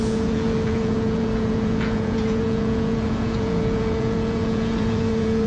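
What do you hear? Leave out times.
Fishing trawler's deck machinery running with a loud, steady hum and dense low drone.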